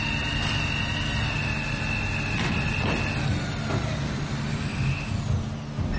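200 W jewelry spot laser welding machine running its start-up self-check, its water cooling running: a steady hum with a high whine. Two sharp clicks come about two and a half seconds in, the whine stops soon after as the self-check finishes, and the noise drops near the end.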